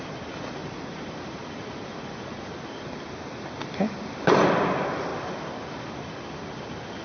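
A single sharp metal clank about four and a half seconds in, ringing briefly as it dies away: a steel adjustable wrench set down on a metal tool cart during work on a grease-gun fitting.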